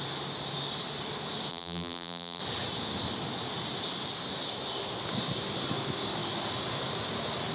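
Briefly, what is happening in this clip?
A steady high-pitched hiss.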